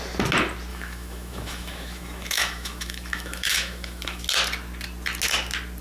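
Kitchen scissors cutting through the shell of a cooked king crab leg: several separate sharp crunches about a second apart.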